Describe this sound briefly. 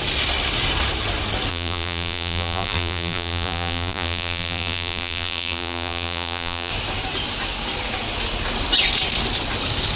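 Food sizzling and frying in a pan over a small wood-burning stove, stirred now and then with a utensil, with scattered sharp ticks.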